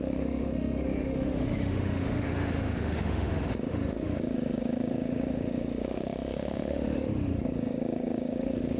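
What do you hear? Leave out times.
Motorcycle engine running under way, heard from a camera on the bike, its pitch shifting up and down several times.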